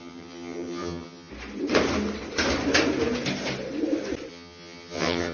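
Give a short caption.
A flock of fantail pigeons cooing, a low murmur that comes and goes, with a few short sharp sounds of wings flapping.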